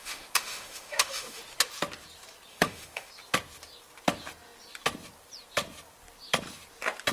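Wooden pestle pounding roasted peanuts in a wooden mortar (pilão), grinding them for paçoca: a steady series of sharp thuds, about four every three seconds.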